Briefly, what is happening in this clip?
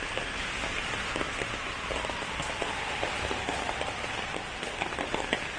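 Heavy rain falling on an umbrella and wet pavement, with many separate drop ticks close to the microphone over a steady hiss of downpour.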